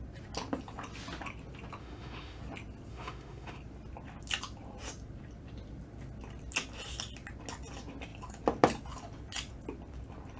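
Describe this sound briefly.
Close-miked chewing of smoked chicken: wet mouth clicks and lip smacks at an irregular pace.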